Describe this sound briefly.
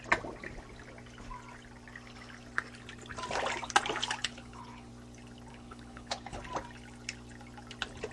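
Water trickling and splashing in an IBC tote fish tank.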